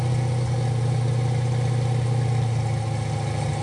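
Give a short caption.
331 cubic-inch stroker small-block Ford V8 idling through shorty headers, an off-road H-pipe and Flowmaster mufflers, a steady low exhaust note.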